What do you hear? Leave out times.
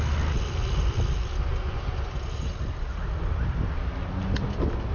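Wind buffeting the microphone of a camera on a moving bicycle: a steady low rumble.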